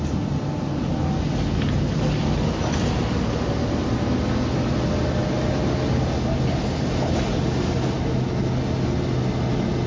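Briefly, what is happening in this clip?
Mercedes-Benz O405GN articulated city bus running on its diesel engine.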